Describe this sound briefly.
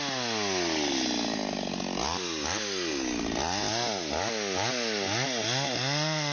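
Solo by AL-KO 652 two-stroke petrol chainsaw running at full throttle while cutting through a thick log.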